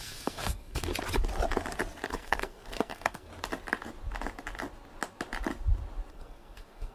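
A cat's claws scratching and scrabbling on the corrugated cardboard inside a round cat-scratcher bowl, making a run of quick, dry, crackling scrapes that ease off near the end.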